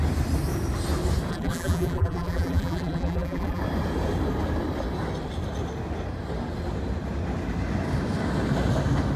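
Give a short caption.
Freight cars of a passing train rolling by at close range.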